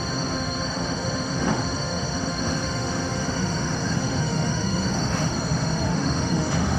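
R42 subway train running through an underground station, heard from inside the car: a steady low rumble of wheels and running gear with a constant high whine above it.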